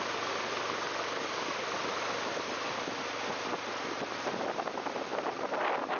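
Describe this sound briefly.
Toyota Tundra pickup wading through a flooded dirt road.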